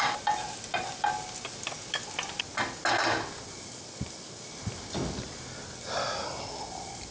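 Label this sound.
kitchen utensils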